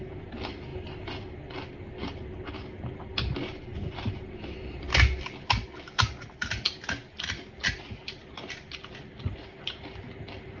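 Crisp little crackles of crunchy fried pani puri shells. There is chewing at first, then a dense run of small cracks from about five seconds in as fingers break open the hollow shells.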